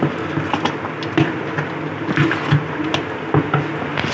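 Steel spoon stirring thick idli batter in a stainless steel bowl: soft squishing of the batter with irregular clinks of the spoon against the bowl, the sharpest about one and a half seconds in and again near the middle.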